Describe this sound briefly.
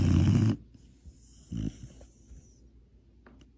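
Sleeping yellow Labrador retriever snoring.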